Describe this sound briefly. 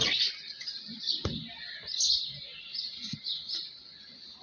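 Pet budgerigars chattering, a dense run of quick, high chirps from several birds.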